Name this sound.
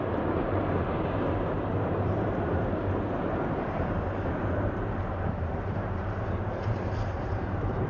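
jet engine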